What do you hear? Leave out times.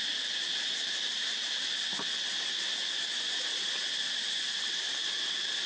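Steady, high-pitched drone of chirring insects.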